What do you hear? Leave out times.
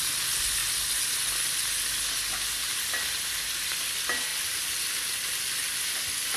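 Whole small river fish (pepescas) and tilapia frying in hot oil in a frying pan, a steady sizzle.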